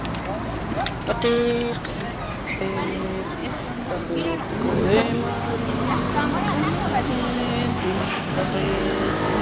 Soundscapes > Urban
20251114 MuralCarmel Voices Humans Cars Commercial Noisy Complex
Cars, Commercial, Humans, Voices, Noisy, Complex